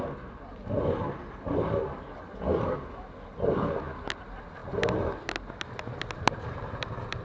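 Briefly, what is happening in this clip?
A vehicle engine idling steadily under a murmur of people's voices, with scattered clicks.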